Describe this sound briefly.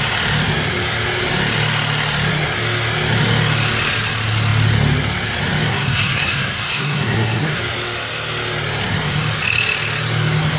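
Small electric angle grinder with an abrasive disc running against rusted sheet steel, grinding rust off an air cooler's body. Its motor note rises and falls unevenly as the disc is pressed and eased.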